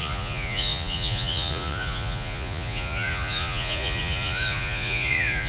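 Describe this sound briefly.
Several birds calling in the open.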